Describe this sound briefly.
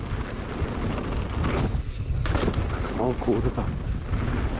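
Wind buffeting an action camera's microphone on a mountain bike at speed, over the rumble of knobby tyres rolling on a dirt trail, with occasional knocks and rattles from the bike going over bumps.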